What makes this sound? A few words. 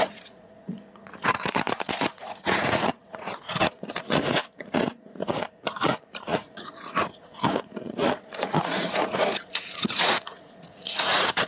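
ice chewing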